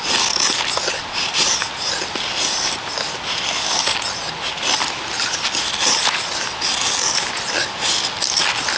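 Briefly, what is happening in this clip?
Dry twigs and kindling snapping and crackling in a Dakota fire pit, many short sharp clicks in quick irregular succession as the fire lay is built and lit.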